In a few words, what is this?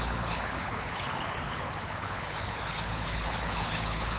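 vehicle engine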